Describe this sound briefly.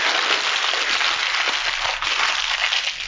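Parchment paper being crumpled and crinkled by hand, in long stretches with short pauses, to soften it for lining a tart crust.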